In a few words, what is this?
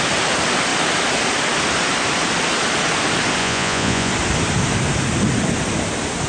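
waterfall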